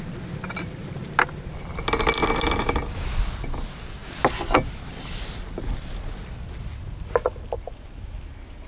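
White porcelain teapot and its lid clinking as they are handled: a ringing rattle a little over one and a half seconds in, then two sharp clinks about two seconds later and a few light taps near the end.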